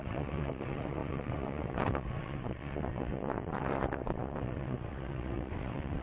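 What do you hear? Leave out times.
Motorcycle riding through street traffic: the engine running steadily under heavy wind noise on the microphone.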